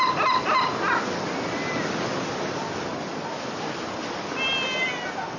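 Yellow-legged gull giving its long call: a rapid series of about six loud yelping notes, about four a second, ending a little over half a second in. A fainter drawn-out call follows about four and a half seconds in, over a steady hiss of wind.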